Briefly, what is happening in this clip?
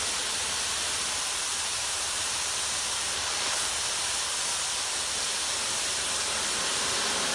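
High-pressure washer wand spraying a jet of water onto a metal mesh stove hood grease filter to blast the grease out of it: a steady, even hiss.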